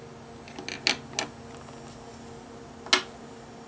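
A few short clicks and taps of pencils and drawing tools being handled and set down on the table: a couple about a second in and a sharper one near the end, over a faint steady hum.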